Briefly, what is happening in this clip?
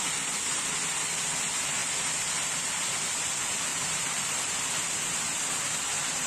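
Heavy rain pouring steadily onto grass and paving, a dense, even hiss that stays constant throughout.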